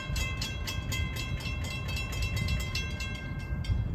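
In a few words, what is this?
crossing bell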